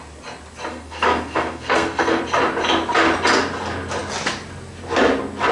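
Irregular knocks and rattles as a machined metal knob is fitted and turned on a band saw's door latch, the knob and door knocking against the saw's frame, with two louder knocks near the end.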